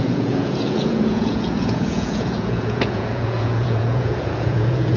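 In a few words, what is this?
machinery hum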